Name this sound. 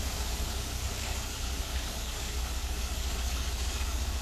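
truck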